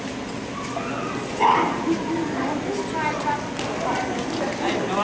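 A dog barking once, loud and sharp, about a second in, over a steady murmur of voices echoing in a large hall.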